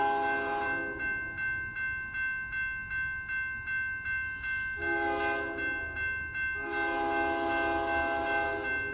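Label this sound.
crossing bell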